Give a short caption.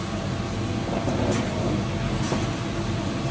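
Steady low rumble of street traffic, with a few faint ticks over it.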